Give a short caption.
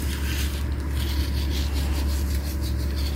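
Gloved hand rubbing salt and crushed peppercorns into raw tenderloin steaks on a plate: soft rubbing and light scratching, on and off, over a steady low hum.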